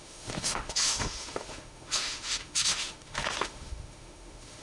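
Packaging rustling and crinkling in several short bursts as items are unwrapped and handled.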